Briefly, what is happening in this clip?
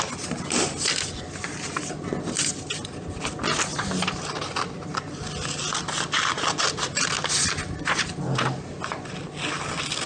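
Scissors cutting a paper activity-book page: a long, irregular run of crisp snips, with the paper rustling and being handled between cuts. A few snips stand out louder than the rest.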